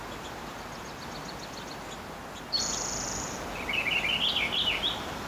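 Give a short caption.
Songbirds singing.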